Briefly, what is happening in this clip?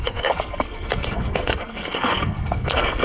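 Footsteps crunching through patchy wet snow and grass, in irregular steps, over a steady low rumble on the microphone.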